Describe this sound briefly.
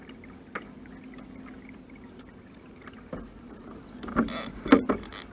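A steady low hum with a few light knocks.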